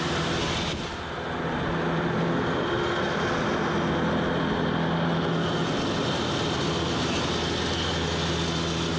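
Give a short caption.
Toro Groundsmaster 7210 zero-turn mower running steadily with its rotary cutting deck engaged, the engine's even drone under a broad rush of blades and cut grass.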